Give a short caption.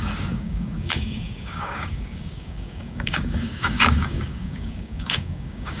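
Clear protective plastic film being peeled off a new steering wheel's trim: irregular crinkling and crackling with a few sharper clicks.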